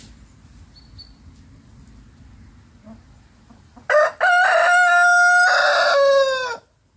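A rooster crows once, a little past halfway: a sharp opening note, then a long held note that falls away at the end and stops abruptly.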